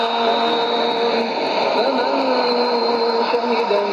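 Qur'anic recitation heard over a shortwave AM broadcast: one voice chanting in long, slowly bending held notes under steady hiss and static.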